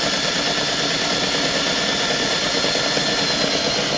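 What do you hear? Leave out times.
Power drill running steadily with a thin high whine, spinning a stripped, rusted chain-plate nut against a hacksaw blade to cut the bolt off.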